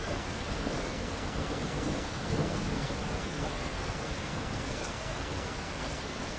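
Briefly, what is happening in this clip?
Steady rain falling and pattering on hard surfaces, an even hiss.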